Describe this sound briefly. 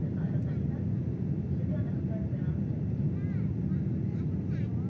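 Steady, loud low noise of a jet airliner's cabin in cruise flight: engine and airflow noise carried through the fuselage, with faint passenger voices murmuring underneath.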